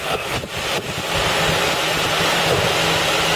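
Steady low hum of an idling car engine under a haze of wind noise on the microphone, cutting in suddenly right at the start.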